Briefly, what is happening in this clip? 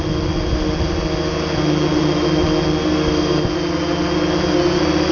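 A camera drone's electric motors and propellers hovering, heard close from the drone's own camera: a continuous hum of several pitched tones over a rushing noise, wavering slightly in pitch.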